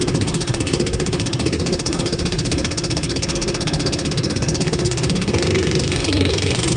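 Engine of a motorized outrigger boat running steadily under way, a loud, fast, even chugging pulse; its tone shifts slightly near the end.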